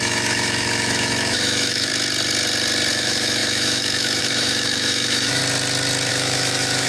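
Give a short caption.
Small homemade alpha-type Stirling hot-air engines running fast with a steady mechanical whirr and rattle.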